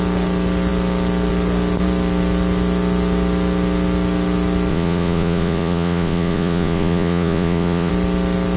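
Steady electrical mains hum with a faint hiss, a buzz of evenly spaced tones that does not change, broken only by a small click about two seconds in.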